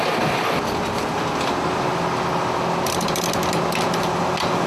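A fishing boat's engine running steadily, with a cluster of light metallic clicks and rattles about three to four seconds in and a single sharper click shortly before the end.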